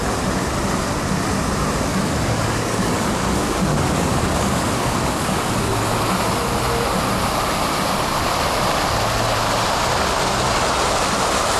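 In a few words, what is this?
tram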